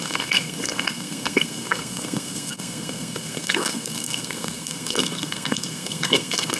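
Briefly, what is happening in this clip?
Close-miked chewing of soft, sticky habutae mochi: many short, sharp wet mouth clicks and smacks at an irregular pace.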